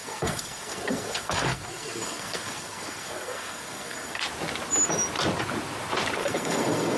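Work van being moved and handled in a car park: a run of sharp knocks and clunks, the loudest about one and a half seconds in, over a low steady vehicle background.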